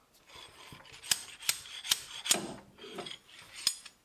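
Metal scraping and sharp clicks from an injector puller being worked on a seized diesel fuel injector, with about five sharp clicks between one and four seconds in.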